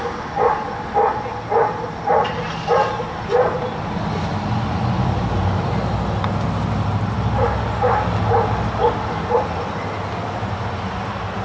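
A dog barking in two runs of about six short barks each, roughly two a second, the second run starting about seven and a half seconds in. A low rumble runs underneath, swelling from about three and a half seconds in.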